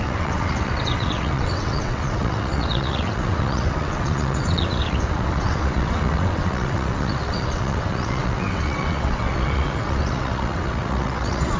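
Open-air ambience by a pond: a steady low rumble of wind or distant noise, with a small bird giving short, falling chirps several times in the first five seconds and a few more near the end.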